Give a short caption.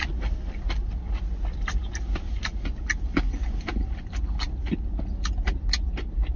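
Wooden chopsticks and spoon clicking and scraping against a stainless steel cup and a plastic lunch container, with chewing, in irregular small clicks over a steady low hum.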